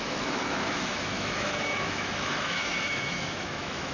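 Kawasaki Ninja 250's parallel-twin engine idling through an aftermarket BEAMS BMS-R exhaust, a steady low hum. A broader rushing sound swells up about one and a half seconds in and fades before the end.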